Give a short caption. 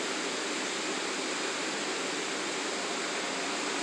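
A subway train standing in the station with its equipment running.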